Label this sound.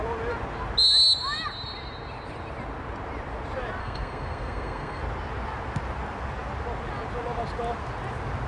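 whistle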